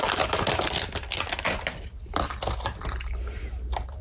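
Clear plastic bag crinkling as a plush keychain is pulled out of it: dense, fast crackling for the first second and a half, then a shorter rustle about two and a half seconds in as the bag is handled.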